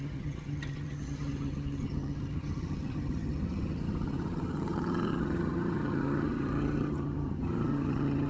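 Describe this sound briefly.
Harley-Davidson Road Glide Special's V-twin, through a 2-into-1 aftermarket exhaust, pulling up through the gears.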